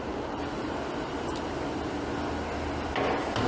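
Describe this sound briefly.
Steady low hum and hiss of kitchen background noise.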